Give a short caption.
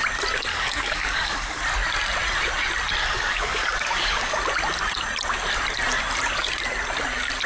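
Shallow river water trickling and lapping, with many small splashes, as a large anaconda slides through it.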